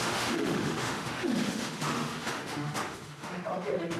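Thuds and knocks of a staged fight rehearsal: blows landing on a round wooden shield, with scuffling and short vocal grunts.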